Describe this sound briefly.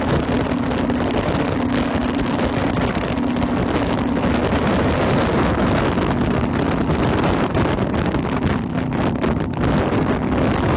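Cruiser motorcycle riding at highway speed: loud, steady wind rushing over the microphone.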